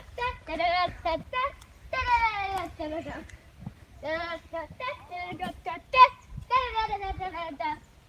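A child's voice imitating an angry bird: a string of high, warbling vocal calls with a wavering pitch, some short, some lasting about a second, separated by brief pauses.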